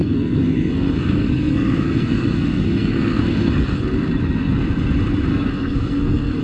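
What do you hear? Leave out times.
Motorcycle engine running while riding, with heavy wind rumble on the arm-mounted camera's microphone.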